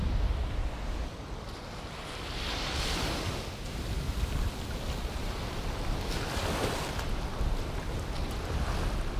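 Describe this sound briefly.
Sea surf washing in shallow water, with heavy wind buffeting on the microphone.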